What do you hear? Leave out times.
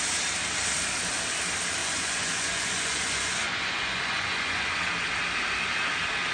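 Belt sanding machine running, with a gypsum lamp piece pressed against the moving abrasive belt.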